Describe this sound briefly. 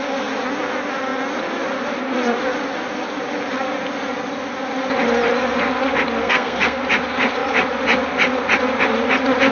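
Western honeybees buzzing steadily around an open hive.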